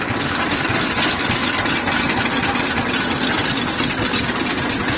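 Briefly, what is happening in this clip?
Antique stationary gas engines running, in three cuts separated by brief dropouts. The longest and loudest has a flat belt driving a small feed grinder, with rapid clattering over a steady hum.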